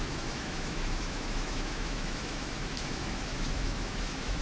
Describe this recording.
gardens sonority, kyoto rains, old wood, honey spirits, feet already cold, ears longing for rain curtains